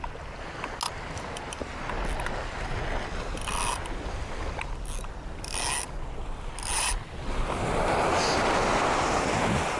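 Large Penn Slammer spinning reel being handled: one sharp click about a second in, then several short bursts of ratcheting from the reel's mechanism, and a longer rushing noise near the end.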